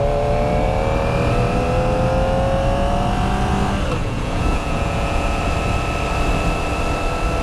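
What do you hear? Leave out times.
Kawasaki ZX25R's 249 cc inline-four running through its stock exhaust while being ridden.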